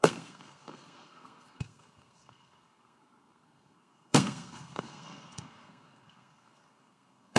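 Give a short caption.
Aerial fireworks going off.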